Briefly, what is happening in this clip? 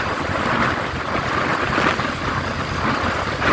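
Wind buffeting the microphone of a phone carried on a moving vehicle, an uneven rushing noise with the vehicle's running and road noise underneath.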